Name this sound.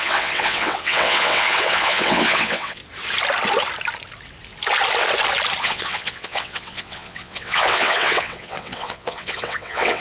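water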